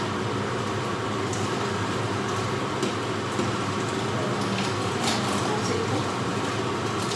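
Steady hum of a kitchen range-hood extractor fan, with a few light clicks and knocks of things being handled on the counter.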